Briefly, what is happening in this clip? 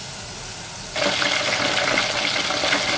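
Wontons deep-frying in a pot of oil: a steady sizzle and bubbling.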